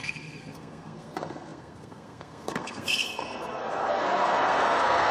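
Tennis rally on a hard court: three racket-on-ball strikes about a second and a half apart, with sharp shoe squeaks after the first and last. From about two-thirds of the way in, crowd noise swells steadily and becomes the loudest sound.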